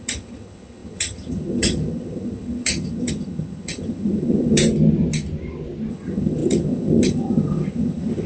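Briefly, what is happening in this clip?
Grooming scissors snipping a Yorkshire terrier's hair, about a dozen sharp snips at uneven intervals.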